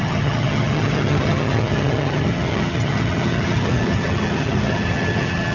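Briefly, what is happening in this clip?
Hino 500 truck's diesel engine pulling hard under load up a steep climb: a loud, steady deep drone held at nearly constant revs.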